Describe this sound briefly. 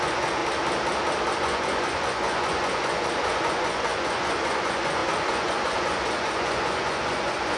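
Single-cylinder octane-rating test engine running steadily, with a rapid, even ticking over its mechanical noise.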